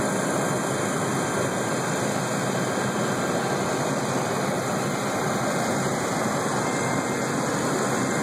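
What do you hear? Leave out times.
Cabin noise of a light single-engine propeller airplane during landing: a steady mix of engine and airflow noise with no change in level.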